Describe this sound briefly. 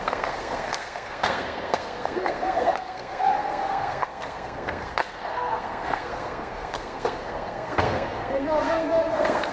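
Ice hockey play: skate blades scraping and cutting the ice, with frequent sharp clacks of sticks and puck and players shouting now and then.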